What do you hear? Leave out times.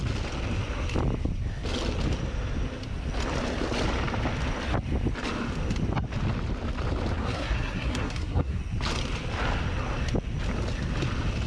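Heavy wind noise on the microphone of a mountain bike descending a downhill trail at speed, with irregular knocks and clatters from the bike over rough ground.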